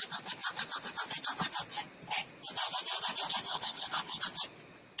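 A brush scrubbing alcohol over the corroded back side of a water-damaged iPhone 5S logic board to lift the corrosion. It makes fast, even back-and-forth strokes, about seven a second, pauses briefly about two seconds in, and stops shortly before the end. A short knock follows.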